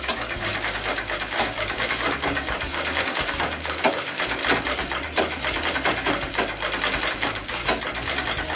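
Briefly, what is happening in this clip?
Foot-treadle sewing machine running steadily as it is pedalled, the needle mechanism giving a rapid, even ticking.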